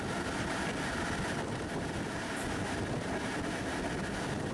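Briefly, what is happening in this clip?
First-series FS E656 'Caimano' electric locomotive E656.030 under power hauling its coaches, heard at close range through the gangway: a loud, steady rolling and running noise of the locomotive and wheels on rail.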